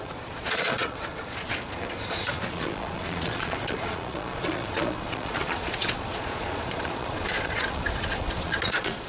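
Irregular metallic clicks and taps of vice grips and a steel extension spring knocking against the mower's transaxle linkage as the spring is worked into place, with a louder clack about half a second in and another near the end.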